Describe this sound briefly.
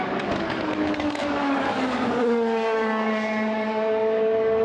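Le Mans prototype race cars at racing speed, several engines heard at once.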